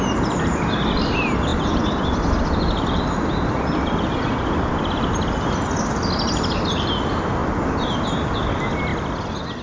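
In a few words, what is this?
bird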